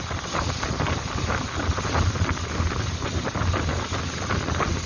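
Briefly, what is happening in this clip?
Long-tail boat's engine running steadily under way, mixed with wind buffeting the microphone.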